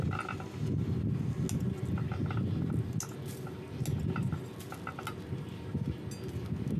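Pruning shears snipping at a bonsai tree's branches, a few sharp clicks among the rustle of gloved hands working the tree.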